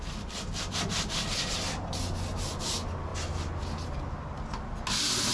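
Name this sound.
belt sander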